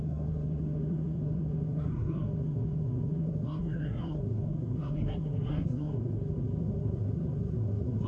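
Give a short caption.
Peterbilt 379 semi truck's diesel engine running steadily at cruise, heard from inside the cab, with its pitch shifting slightly a couple of times.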